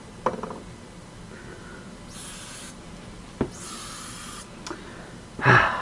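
Two short hisses of an aerosol spray, the second a little longer, sprayed under the arm as a stand-in for a shower. A short, louder whoosh follows near the end.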